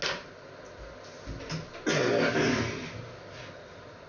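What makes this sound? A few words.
throat clearing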